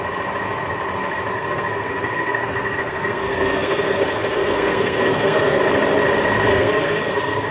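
A power machine tool running steadily with a whine while cutting a small flat, to start a hole for a Gits oiler. It grows a little louder midway, then eases off.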